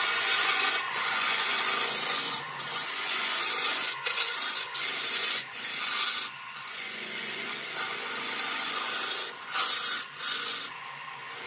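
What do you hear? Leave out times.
Turning tool cutting into a log spinning on a wood lathe: a harsh scraping hiss as shavings peel off, broken again and again by short gaps where the tool eases off the wood.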